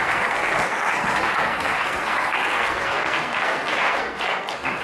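Audience applause: dense, steady clapping from many hands that begins to thin out near the end.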